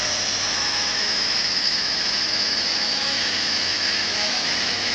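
Handheld angle grinder cutting into a steel tube: a steady high whine over a rough, hissing grind.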